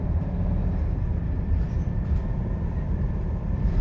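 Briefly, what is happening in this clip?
Scania K280UB city bus with a ZF Ecolife automatic gearbox, heard under way from inside the passenger cabin: a steady low drone of engine and drivetrain, with a faint steady whine above it. The uploader calls this bus unhealthy-sounding.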